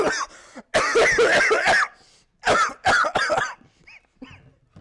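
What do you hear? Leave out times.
A man's loud, hacking coughing fit.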